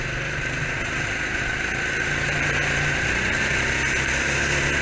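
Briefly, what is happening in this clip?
Go-kart engine running while the kart laps the track, heard from a camera mounted on the kart; the engine note rises and falls through the corners.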